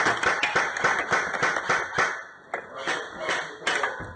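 Airsoft gunfire: a rapid run of sharp cracks, about six or seven a second, thinning to scattered shots after about two seconds.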